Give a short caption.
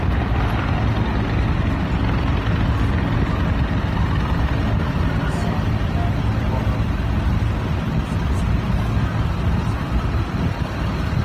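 NYPD helicopter flying low overhead.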